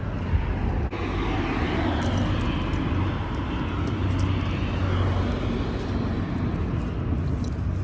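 Engine noise of a passing vehicle: a wide, even rush that starts sharply about a second in, swells gently through the middle and drops away near the end, over a steady low hum.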